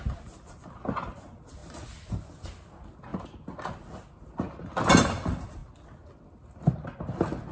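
Plastic battery chargers and tools being rummaged through in a cardboard box, knocking and rattling against each other irregularly, with the loudest clatter about four and a half seconds in.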